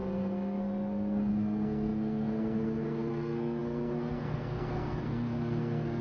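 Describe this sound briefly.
BMW M6's 5.0-litre V10 engine and exhaust running at a mostly steady note.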